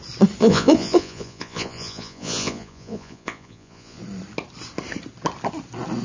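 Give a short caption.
Pug puppies making vocal noises and breathing sounds while they play.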